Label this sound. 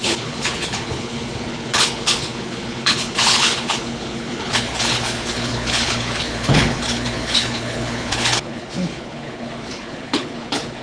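palette knife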